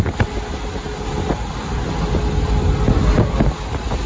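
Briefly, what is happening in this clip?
Road and wind noise of a vehicle driving at highway speed.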